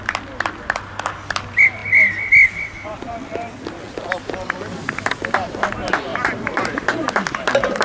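A referee's whistle blown in three short blasts about one and a half seconds in, over players shouting and calling to each other on the pitch. Many short, sharp clicks run throughout.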